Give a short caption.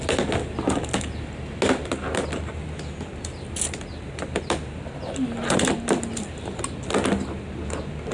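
Irregular clicks and knocks of hard plastic and metal ring light stand parts and cables being handled and fitted together by hand.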